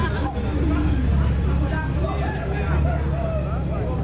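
Honda Gold Wing motorcycle's flat-six engine running at low revs, a steady low hum as the bike moves off slowly, with people chatting over it.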